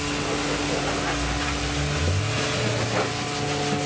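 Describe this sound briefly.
A steady low hum over an even hiss.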